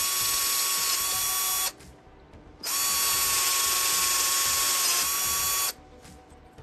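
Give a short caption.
Cordless drill drilling into an aluminium angle bracket held in a vise.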